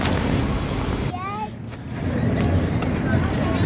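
Steady low background rumble of street and walking ambience, with a short snatch of a voice about one and a half seconds in.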